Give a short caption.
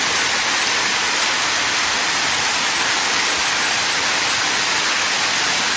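Steady rushing of a small waterfall and stream water running into a shallow rock pool.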